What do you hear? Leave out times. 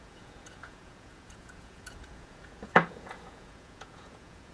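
Light clicks and ticks of small AN hose-end fitting parts being handled.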